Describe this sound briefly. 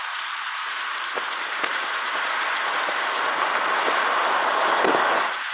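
Steady rushing road and wind noise of a car driving along, with a few scattered small clicks.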